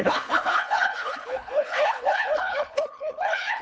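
A person laughing hard in a long run of short, pitched pulses, about four a second.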